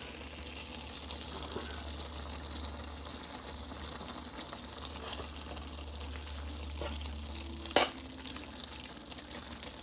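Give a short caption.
A pan of chicken, potato and tomato stew bubbling and sizzling on the burner, a steady hiss with a low hum underneath.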